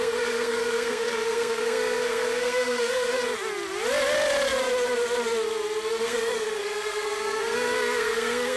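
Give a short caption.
Electric motors and propellers of an FPV racing drone spinning up from rest.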